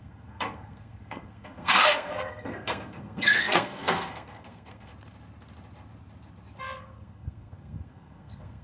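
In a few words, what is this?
lift gate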